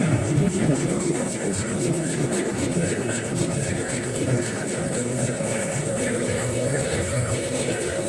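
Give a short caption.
Two-line facial tissue folding machine running: a loud, steady mechanical din of rollers and folding gear with a fast, even rattle and a constant high whine over it.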